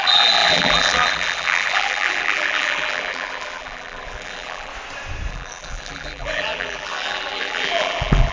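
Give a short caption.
Indoor basketball game: players' voices echo around a gym hall while a basketball bounces on the wooden court.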